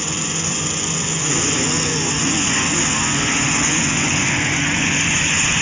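A pack of motocross dirt bikes revving at the start gate. About one and a half seconds in, the engine pitch climbs and wavers as the bikes launch and pull away together.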